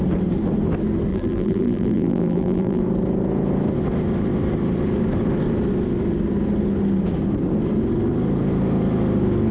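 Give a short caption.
A motor vehicle's engine running steadily.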